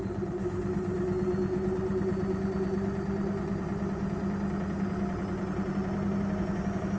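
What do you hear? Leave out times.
AEG Öko Lavamat 6955 Sensorlogic front-loading washing machine spinning up after draining.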